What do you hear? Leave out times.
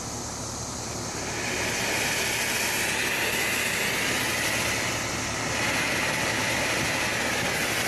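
Ground fountain firework going off.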